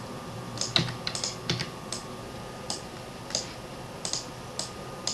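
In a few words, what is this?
computer keyboard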